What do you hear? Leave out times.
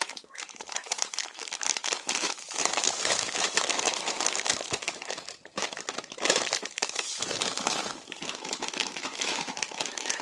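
Plastic snack bags crinkling and rattling, handled and shaken close to the microphone in a continuous crackle with short pauses.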